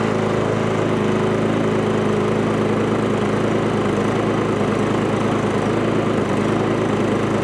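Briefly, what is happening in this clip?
Tecumseh engine of a small MTD rotary push mower running steadily under way across the lawn.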